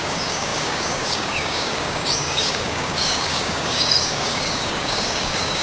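Creek water running over rocks, a steady rushing hiss, with a bird giving short high calls again and again over it.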